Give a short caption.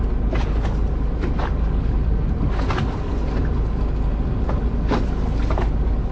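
Steady low rumble of a fishing boat running, with a few short knocks scattered through.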